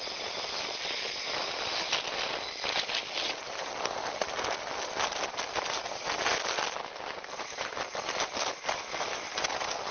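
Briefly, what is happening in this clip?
Steady hiss of a bicycle rolling on asphalt, tyre and air noise as the rider cruises along.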